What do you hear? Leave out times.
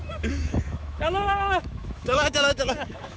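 Men's loud, drawn-out voices and laughter, with no clear words, over the steady low drone of a moving vehicle.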